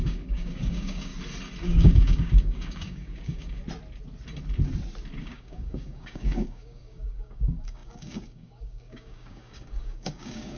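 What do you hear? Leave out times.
A cardboard shipping case being handled and shifted on a tabletop: irregular thumps.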